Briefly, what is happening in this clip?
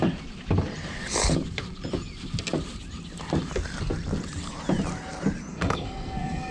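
Handling noise on a fishing boat: clothing rustling against a chest-mounted camera, with scattered knocks and clunks as someone shifts on the deck and rummages in a tackle bag.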